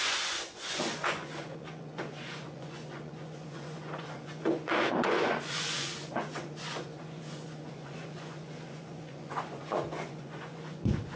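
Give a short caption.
Laminate floor planks being handled, slid and dropped into their drop-and-lock joints: irregular wooden clacks and knocks, with scraping as boards slide over the plastic dimpled underlayment.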